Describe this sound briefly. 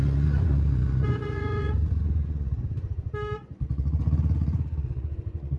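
Royal Enfield Bullet 350's single-cylinder engine running loud through an aftermarket 'Mini Punjab' silencer while riding.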